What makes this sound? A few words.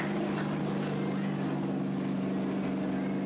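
race car engine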